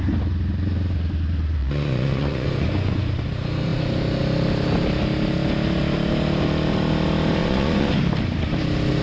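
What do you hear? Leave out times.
Honda Rebel 500 parallel-twin engine running through a Vance and Hines slip-on exhaust while the bike is ridden. The note holds fairly steady with a few brief breaks.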